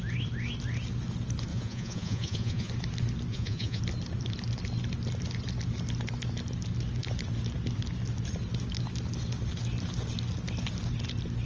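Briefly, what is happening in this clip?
Two nine-banded armadillos chewing on a fig: faint wet clicks and smacks throughout.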